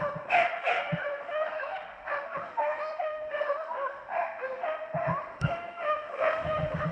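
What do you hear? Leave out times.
A pack of beagles baying in full cry, many voices overlapping without a break: the hounds are running a rabbit they have just jumped.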